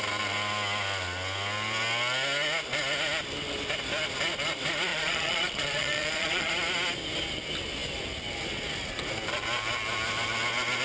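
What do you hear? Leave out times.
A 250cc two-stroke racing kart engine at race pace, its revs repeatedly climbing and falling through the corners.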